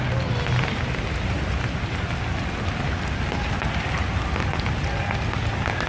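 Rain falling steadily on a pond, with sharp drip ticks now and then, more of them in the second half.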